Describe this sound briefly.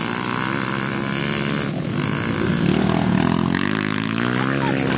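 Several enduro motorcycle engines running and revving, loud and continuous, their pitch rising and falling.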